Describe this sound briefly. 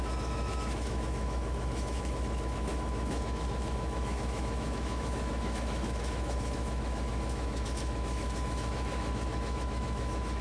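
Diesel locomotive running while the train moves, heard from its cab.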